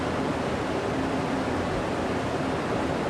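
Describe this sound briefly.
Steady background hiss with no distinct sounds in it.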